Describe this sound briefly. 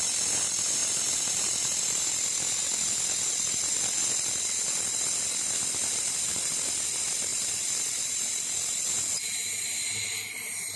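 Handheld laser welding gun working a seam in steel sheet: a steady high hiss.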